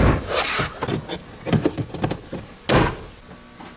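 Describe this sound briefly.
Plastic interior trim panels of a Toyota FJ Cruiser being pushed and clipped back into place: a string of sharp knocks, thunks and snapping clips.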